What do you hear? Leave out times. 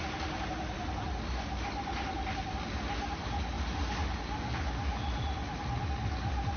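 Backhoe loader's diesel engine running under load with a steady high whine.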